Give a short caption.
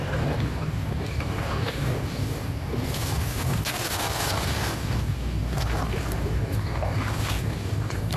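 Shallow floodwater sloshing and splashing as someone moves through it, over a steady low rumble of wind on the microphone.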